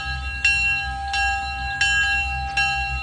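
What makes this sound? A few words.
locomotive bell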